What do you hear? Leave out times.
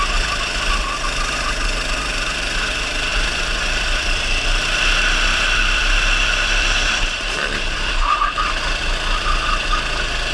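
Go-kart engine running hard through a lap, heard onboard from the driver's position, the sound steady apart from a few brief dips as the kart slows into corners.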